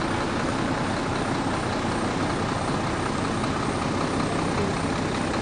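Large tour bus engine running at idle, a steady rumble with no change in pitch.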